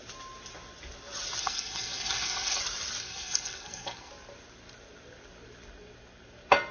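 A silicone spatula scraping thick, saucy baked beans out of a pan into a glass baking dish: soft, wet scraping with small clicks, then a sharp knock near the end.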